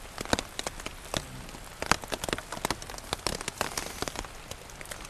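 Rain falling on a tent, heard from inside: a steady hiss with many sharp, irregular drop hits on the fabric.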